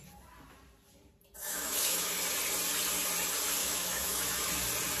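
Bathroom sink tap turned on about one and a half seconds in, water running steadily into the basin while the safety razor is rinsed.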